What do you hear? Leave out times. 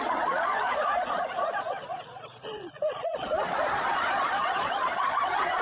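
Many people laughing and chuckling at once, a dense crowd laugh.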